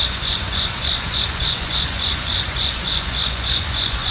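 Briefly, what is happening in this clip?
Insects chirping.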